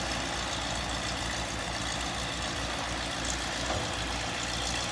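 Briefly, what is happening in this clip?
Heavy diesel engines running steadily: the pump engine of a floating sand-dredging barge and a tracked excavator digging beside it, a continuous low hum with a few short knocks.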